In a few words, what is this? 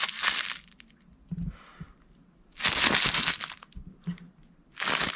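plastic film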